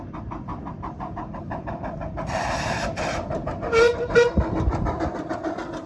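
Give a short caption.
Two 10¼ in gauge miniature steam locomotives working a train, their exhaust chuffing in a quick, even beat that grows louder as they approach.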